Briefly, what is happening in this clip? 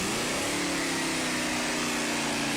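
A lifted Dodge four-wheel-drive truck's engine revving up and down over and over as it pushes through deep, wet snow.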